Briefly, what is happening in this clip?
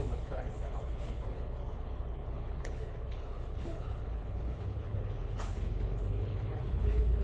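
Alexander Dennis Enviro500 double-deck bus running in slow traffic, heard inside the cabin from the upper deck.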